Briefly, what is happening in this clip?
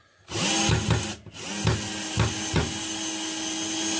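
Bosch GSB 120-LI 12 V cordless drill-driver driving a long wood screw into a board without a pilot hole.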